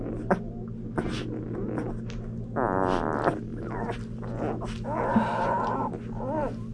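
Twelve-day-old Komondor puppies whining: a short wavering whine about two and a half seconds in and a longer one a couple of seconds later, over a steady low hum.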